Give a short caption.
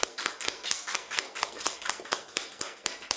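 Audience applauding.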